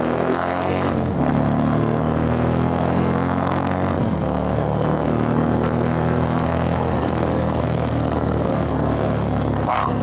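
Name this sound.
motorcycle engine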